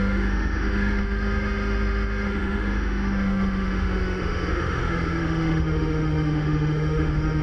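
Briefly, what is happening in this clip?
Sport motorcycle engine running hard at speed, heard from on board the bike, its pitch sliding slowly down and back up several times, over a steady rush of wind on the microphone.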